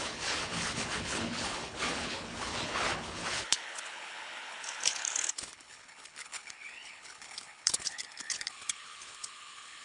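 Fiberglass cloth being handled and rubbed down by hand, a rough, rhythmic rustling that cuts off suddenly about three and a half seconds in. After it, much quieter brushing of epoxy onto the wooden shell's edge, with a few light clicks near the end.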